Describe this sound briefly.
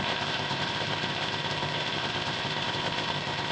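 Fly cutter on a TM20VL CNC mill taking a 1 mm facing pass across an aluminium block: a steady, even cutting noise over the running spindle, with several steady high tones.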